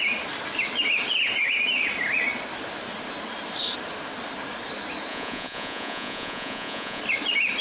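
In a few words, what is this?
insect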